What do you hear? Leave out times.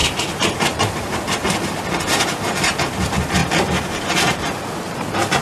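Paintbrush scrubbing and dabbing acrylic paint onto canvas.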